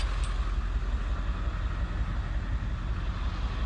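Steady low rumble of the bus's engine idling while parked at the curb, with two light clicks just after the start.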